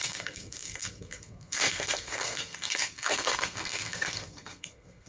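Foil wrapper of a Pokémon card booster pack crinkling as it is handled and opened, in irregular crackles that die away near the end.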